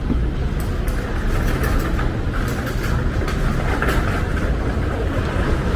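Busy city street ambience: a steady rumble of road traffic, with a run of faint high clicks in the first half.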